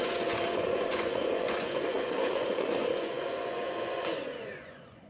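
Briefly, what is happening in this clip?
Electric hand mixer beating cake batter in a stainless steel bowl.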